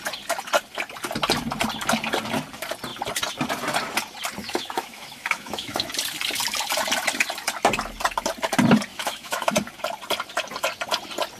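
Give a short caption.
Chickens in a farmyard.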